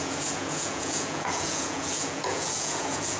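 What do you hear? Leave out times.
Wooden spatula stirring and scraping fine vermicelli as it is lightly fried in ghee in a nonstick pan.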